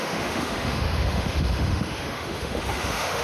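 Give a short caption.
Ocean surf washing through the shallows, with wind buffeting the microphone in gusts.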